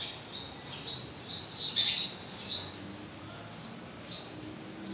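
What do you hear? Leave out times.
Small birds chirping.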